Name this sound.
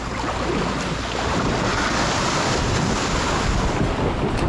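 sea waves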